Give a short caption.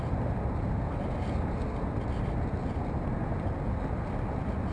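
Steady rumble of wind buffeting the microphone on a kayak.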